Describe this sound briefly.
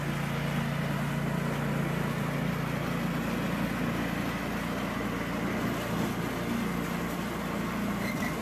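John Deere TRS27 two-stage snowblower with a swapped-in small gas engine, running steadily under load as it clears deep snow.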